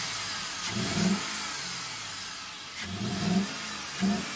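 Chevrolet Silverado Z71's V8 engine running with the hood up, blipped with the throttle three times, each rev rising and dropping back to idle. It still runs a little rough, which the owner blames on water left in the engine.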